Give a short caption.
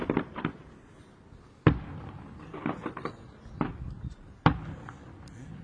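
Fireworks exploding.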